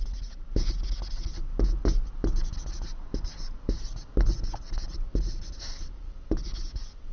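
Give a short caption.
A marker pen writing: a run of short, scratchy strokes with small ticks of the tip between them, as letters are drawn one after another.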